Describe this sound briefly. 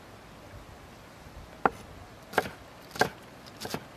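Chef's knife chopping green bell pepper on a wooden cutting board.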